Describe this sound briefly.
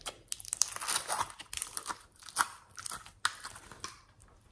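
Yellow floam, slime packed with tiny foam beads, crunching and crackling as fingers squeeze and pull it, in quick repeated bursts.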